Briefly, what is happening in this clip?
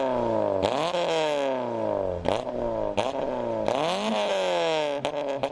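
Peugeot 206 with an aftermarket Magnaflow exhaust, free-revving.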